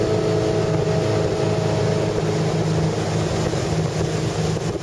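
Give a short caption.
Tow boat's engine running steadily at speed, with a steady hum under a constant rush of wind and water spray.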